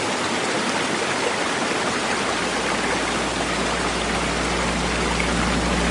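Shallow stream running over stones, a steady even rush of water.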